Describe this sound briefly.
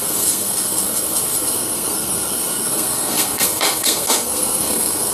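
Pot of water at the boil with dry spaghetti just dropped in, giving a steady low hiss.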